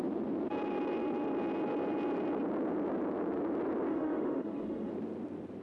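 Steam train running past with a loud rushing noise, and a steam whistle sounding steadily for about two seconds, starting about half a second in. The rushing begins to fade near the end.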